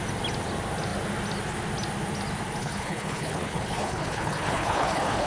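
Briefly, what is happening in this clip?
Distant diesel locomotive running with a steady low drone as it creeps slowly along.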